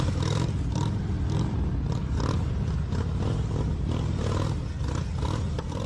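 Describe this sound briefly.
Large police touring motorcycle's engine running at low speed with a steady low rumble as it is ridden slowly through tight turns, with scattered clicks over it.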